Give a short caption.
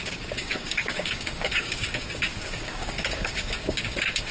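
Underwater crackling.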